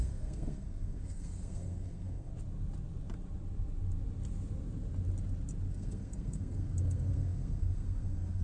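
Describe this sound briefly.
Steady low engine and road noise heard from inside a car in heavy rain.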